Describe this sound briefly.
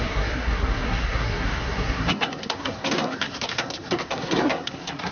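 Steady rushing spray with a heavy low rumble as an SUV ploughs through deep flood water.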